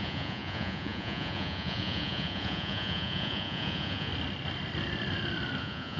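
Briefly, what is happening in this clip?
Vehicle engines and tyres rumbling steadily in a slow-moving parade.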